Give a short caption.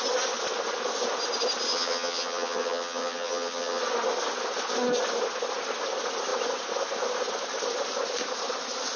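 Honeybee swarm humming steadily as thousands of bees crawl into their new hive. Now and then a single bee buzzes loudly close by, its pitch wavering.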